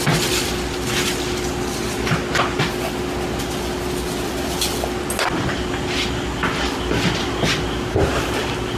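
A few scattered clinks and knocks of pots, bowls and utensils during cooking, the sharpest a little past seven and a half seconds in, over a faint steady hum.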